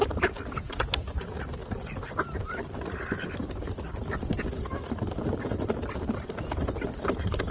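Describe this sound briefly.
A flock of mallards on a wooden dock, with occasional quacks and many small clicks of bills pecking at the boards, over a low rumble.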